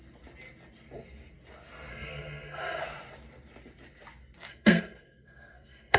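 Teeth being brushed with a toothbrush, a soft scrubbing, then two sharp knocks a little over a second apart near the end.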